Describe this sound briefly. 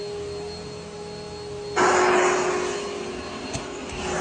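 Upright vacuum cleaner running with a steady whining hum.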